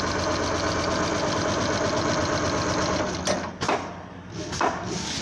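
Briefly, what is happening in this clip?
Computer-controlled automatic sewing machine stitching quilting seams through a leather jacket panel and its padding.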